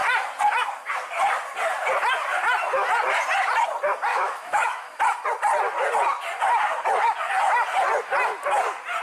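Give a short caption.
A pack of hunting dogs barking and yelping without a break, many voices overlapping, with some whimpering.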